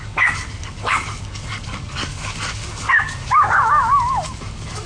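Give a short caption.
German Shepherd barking in short single barks while playing.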